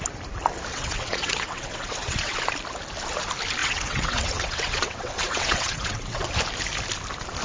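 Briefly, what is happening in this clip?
Wind buffeting the microphone in uneven gusts, a low rumble over a steady hiss, with faint footsteps splashing on wet sand and shallow water.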